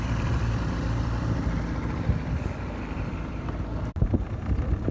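Small outboard motor running steadily, its hum fading after about two seconds. After a sudden break near the end, uneven bumps of wind on the microphone.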